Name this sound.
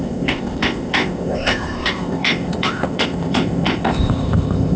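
knocking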